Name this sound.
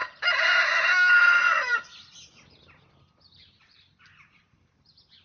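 rooster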